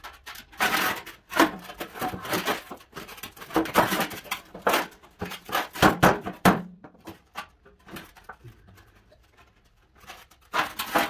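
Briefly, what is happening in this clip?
Hammer blows on a rusty sheet-steel car fender, struck in quick runs with short pauses, roughing out its dents from the edges inward.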